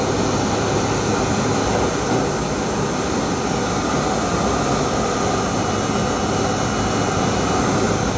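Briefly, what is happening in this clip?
R32 subway train running through a tunnel, heard from inside the front car: a steady, loud roar of wheels on rail and running gear, with a low steady hum under it for much of the run.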